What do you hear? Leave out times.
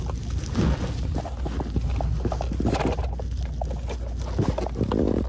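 Handling noises from a plastic toy bus in its cardboard box: a few short knocks and a brief scrape as it is tilted and moved. Under them runs a steady low rumble inside the car.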